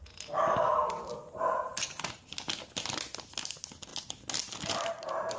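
A dog barks twice, about half a second in and again a second later, while the plastic Lego minifigure blind bag crinkles as it is handled.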